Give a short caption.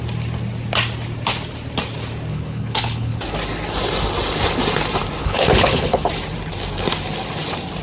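Dry leaf litter rustling and crackling as a person moves and works on the forest floor, with many sharp snaps of twigs and stems.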